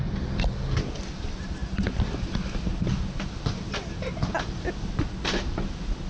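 Irregular knocks and clicks, roughly one or two a second, over a steady low rumble.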